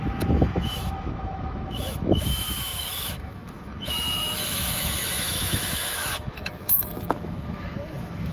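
Cordless drill driving screws to fasten a board to a wooden post: a few short runs, then one longer steady run of about two seconds in the middle.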